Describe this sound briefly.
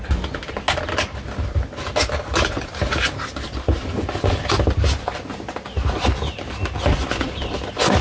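A cardboard product box being opened and its contents handled: scattered clicks and sharp knocks as items are taken out and set down on the table.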